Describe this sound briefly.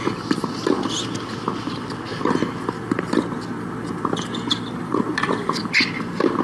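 Hard-court tennis sounds: scattered sharp knocks and taps of tennis balls bouncing and players' footsteps, irregularly spaced rather than in a rally rhythm, over faint voices.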